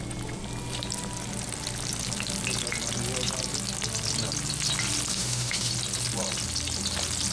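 Breaded shark pieces deep-frying in hot oil in a cast-iron pan: a dense sizzle full of crackling pops, which swells about half a second in as more pieces go into the oil.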